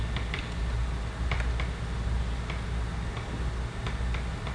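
Chalk tapping and scratching on a blackboard as words are written: a string of light, irregular clicks over a low steady hum.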